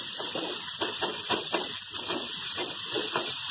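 Oil sizzling in a kadai as chana dal, red chillies, garlic and onion fry. A wooden spatula scrapes and stirs through them about three times a second.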